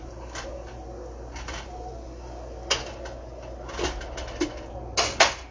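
Pots, pans and a glass pot lid knocked and clinked with metal tongs on a stovetop: a few scattered sharp knocks, the loudest pair near the end, over a steady low hum.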